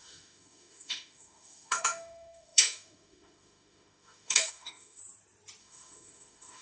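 A few sharp clinks of a steel plate knocking against a glass mixing bowl as chopped ingredients are tipped in. The loudest comes about two and a half seconds in, and one leaves a brief metallic ring.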